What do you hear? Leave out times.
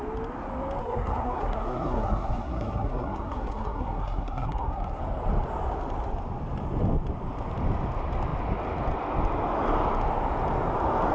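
Wind buffeting the microphone and road traffic noise during a ride on an electric scooter, a steady loud rumble.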